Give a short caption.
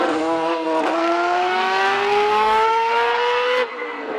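An open-wheel single-seater race car's engine accelerating hard out of a hairpin.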